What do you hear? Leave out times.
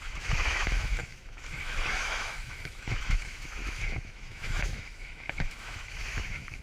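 Skis scraping and hissing through wet spring slush as they run downhill, the hiss swelling and fading with each turn, with scattered knocks and thumps over bumps in the snow.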